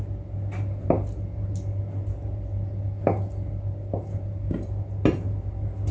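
Large kitchen knife slicing through soft mozzarella and knocking on a bamboo cutting board: three sharp knocks about two seconds apart, with lighter taps between, over a steady low hum.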